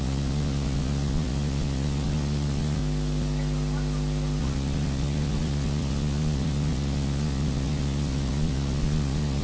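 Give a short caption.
Steady low electrical mains hum: a constant, unchanging buzz with no other sound over it.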